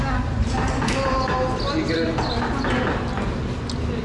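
Background conversation of several voices at an eating place, with a few sharp clicks scattered through it.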